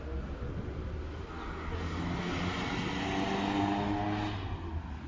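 A car driving past on the street, its engine tone swelling to its loudest about three and a half seconds in and then fading, over a steady low rumble.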